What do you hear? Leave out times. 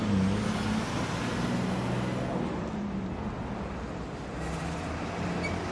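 Busy city-intersection traffic: a continuous din of cars, trucks and buses idling and pulling away.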